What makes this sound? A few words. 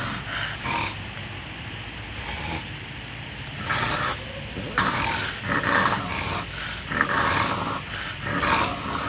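dog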